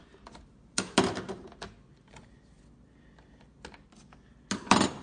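Scattered clicks and knocks of a screwdriver and handling of the plastic housing of a 2017 Honda Accord LED headlight as the screws holding the lens to the housing are taken out. The loudest clatter comes about a second in and again near the end.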